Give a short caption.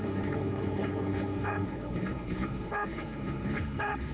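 A motorcycle horn giving four short toots over the steady drone of a motorcycle engine under way.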